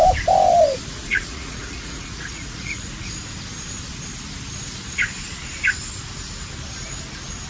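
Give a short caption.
A dove cooing.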